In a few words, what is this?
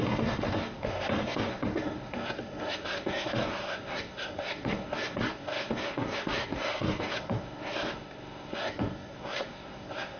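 paintbrush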